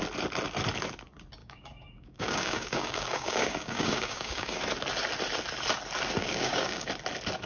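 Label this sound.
plastic bag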